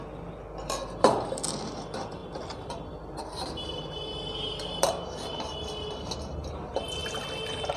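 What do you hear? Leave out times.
Brewed black tea poured from a saucepan through a strainer into a stainless steel jug, the liquid trickling and splashing into the jug.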